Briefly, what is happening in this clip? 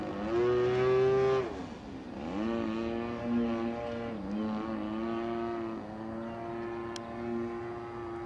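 Single-cylinder two-stroke 30cc gas engine and propeller of an MX2 RC aerobatic plane in flight, its pitch rising and falling with the throttle.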